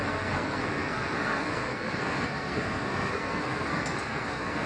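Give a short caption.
Kawasaki R160B subway car running at speed, heard from inside the car: a steady, even rumble and rush of wheels on rails, with a few faint clicks.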